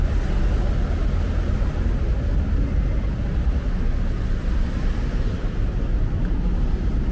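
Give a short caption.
City street ambience: a steady low rumble of road traffic.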